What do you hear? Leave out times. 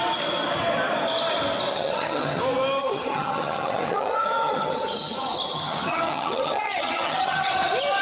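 Basketball being played on a sports-hall floor: the ball bouncing and many short, rising-and-falling squeaks of trainers on the court, with voices calling out, echoing in a large hall.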